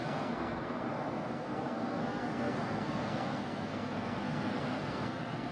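Mercedes-Benz Axor fire truck's diesel engine running steadily as the truck drives along a dirt road and comes closer.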